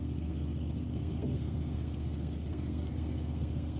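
An engine idling steadily with an even, low-pitched running sound.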